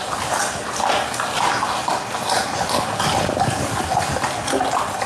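American Bully dog gnawing and chewing raw meat and bone, an irregular run of wet crunches and clicks.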